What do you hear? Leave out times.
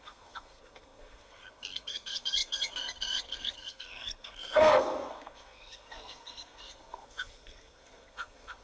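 Birds calling at a waterhole.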